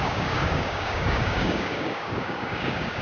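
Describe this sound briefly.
Airbus A380 airliner flying low overhead on landing approach, the noise of its four jet engines growing loud, with a whine that slides down in pitch as it passes.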